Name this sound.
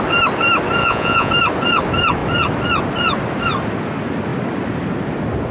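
bird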